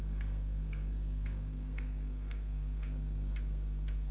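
Regular clock-like ticking, about two ticks a second, over a steady low electrical hum.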